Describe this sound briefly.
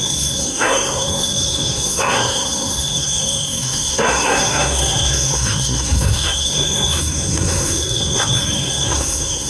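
Night insects chirping: a steady high-pitched trill with a lower chirp that pulses on and off. Scattered footsteps crunch on a dirt track.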